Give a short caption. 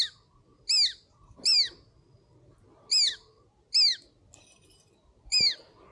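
Collared falconet calling.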